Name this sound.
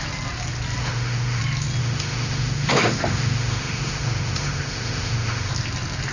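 background noise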